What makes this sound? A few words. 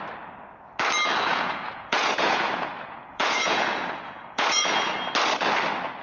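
handgun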